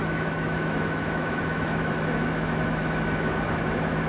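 Class 66 diesel locomotive's two-stroke V12 engine running, a steady low drone with a thin high whine held above it as the locomotive approaches slowly.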